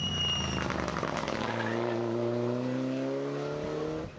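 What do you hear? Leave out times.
Rally car engines at full throttle, revving hard with the pitch climbing and dropping through gear changes as the cars pass.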